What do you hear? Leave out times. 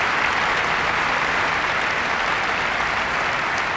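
Large audience applauding steadily, the clapping slowly fading.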